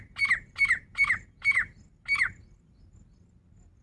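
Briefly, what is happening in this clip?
Grey francolin calling.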